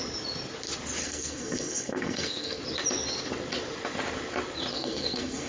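Near-quiet room with a few faint, short, high chirps of a bird spread through, and soft taps of fingers pressing clay on a plastic sheet.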